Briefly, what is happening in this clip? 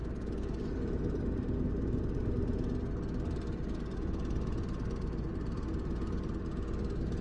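Running noise of an ER2R electric multiple unit heard inside the carriage: a steady, loud rumble of wheels and running gear on the track.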